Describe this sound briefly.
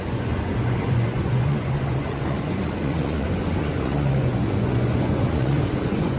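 City street traffic heard from above: a steady road noise.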